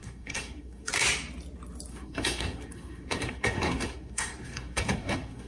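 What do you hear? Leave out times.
Eating sounds close to the microphone: a run of irregular clicks, smacks and light clatter.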